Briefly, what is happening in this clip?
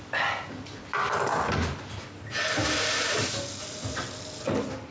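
Knocks and clatter of things being handled at a kitchen counter and sink.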